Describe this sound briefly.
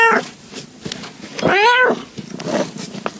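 Domestic cats meowing repeatedly.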